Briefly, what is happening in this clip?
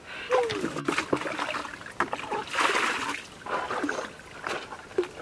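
Water splashing and sloshing in uneven bursts as a bucket is dipped and filled at the edge of a creek.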